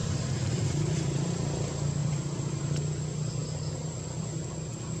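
Steady low hum of a running engine, fading slightly toward the end.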